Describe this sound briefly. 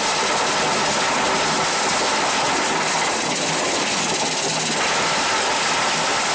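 Motor-driven sugarcane juice crusher running loud and steady, its gears and grooved steel rollers turning with a constant mechanical whir.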